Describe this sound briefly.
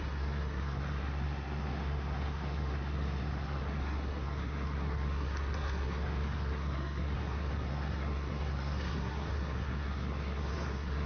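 A steady low hum with an even hiss behind it, unchanging throughout, with a few faint clicks and taps from small drone parts and tools being handled.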